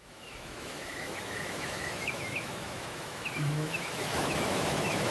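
Ocean surf washing in: a steady rushing wash that fades in and swells louder in the second half, with small birds chirping over it in the first half.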